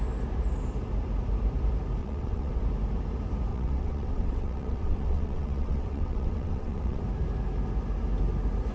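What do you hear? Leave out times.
Low, steady rumble of a car waiting in stopped traffic, heard from inside the car.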